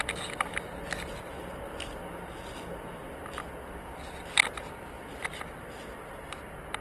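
Irregular sharp crackles and snaps of dry leaf litter and twigs underfoot, over a steady hiss; the loudest snap comes about four and a half seconds in.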